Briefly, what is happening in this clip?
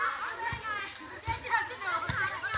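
Many high-pitched voices shouting and calling out over one another during a volleyball rally, lively and continuous, with a few dull thumps mixed in.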